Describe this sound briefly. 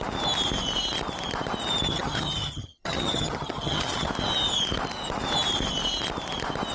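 Fireworks display: continuous dense crackling and popping with many sharp bangs from bursting shells.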